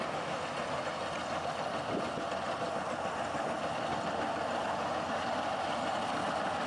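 Maxxi Bimo crawler combine harvester running steadily as it cuts and threshes rice, growing a little louder toward the end as it draws closer.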